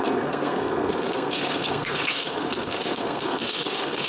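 Gloved hands rubbing a coarse salt, pepper and herb mix onto a raw chuck roast on a foil-lined baking sheet: crinkling foil and gritty rustling in short bursts from about a second in, with one sharp clink about two seconds in.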